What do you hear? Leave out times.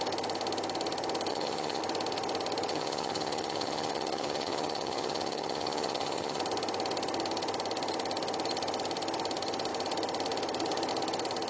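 Cine film projector running: a steady, even mechanical clatter from the film transport, with a constant whirr underneath.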